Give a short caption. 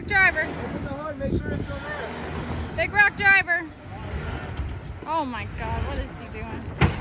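Low, steady rumble of a Toyota 80-series Land Cruiser crawling on a rock trail, with wind on the microphone.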